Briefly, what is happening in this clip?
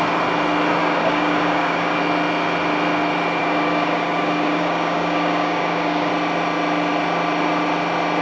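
Hydraulic power unit of a Gorter 150-ton press running with a steady hum.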